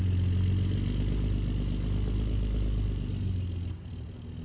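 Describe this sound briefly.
2004 Dodge Ram 3500's 5.9-litre inline-six Cummins turbo-diesel pulling away down a gravel track.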